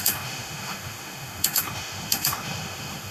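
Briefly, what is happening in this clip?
A few sharp computer clicks from a mouse and keyboard, most of them in quick pairs, over a faint steady background hum.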